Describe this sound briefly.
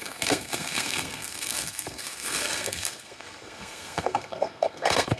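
Packaging of a trading-card hobby box being torn open and crinkled by hand: scattered rustles and tears.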